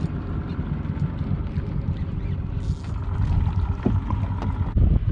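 Water splashing and sloshing at the side of a small boat as a hooked jack crevalle thrashes at the surface beside the hull.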